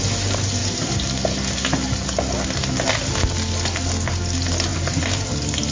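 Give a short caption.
Chopped garlic sizzling in hot oil in a nonstick wok, with a steady hiss throughout, stirred with a wooden spatula that scrapes and taps against the pan in many small clicks.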